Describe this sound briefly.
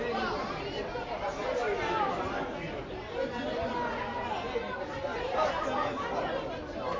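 Chatter of several voices overlapping, none clear, with calls rising above it now and then: spectators and players at a football match.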